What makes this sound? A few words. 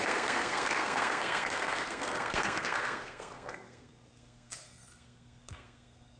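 applause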